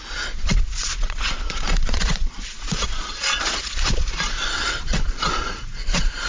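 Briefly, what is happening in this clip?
A hand tool striking rock over and over.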